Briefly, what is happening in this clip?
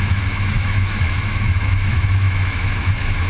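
Car cruising at steady speed: a constant low engine drone with tyre and road noise, swelling slightly a couple of times, in a road tunnel.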